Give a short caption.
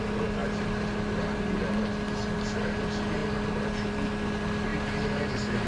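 Cab of a trolleybus driving through a flooded street: a steady electric drive hum under a broad wash of water and road noise from the wheels.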